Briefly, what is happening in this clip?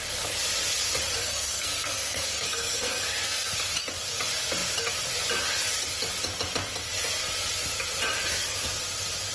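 Chopped tomatoes frying in hot oil with sautéed onions and ginger-garlic paste, sizzling steadily while being stirred in the pan.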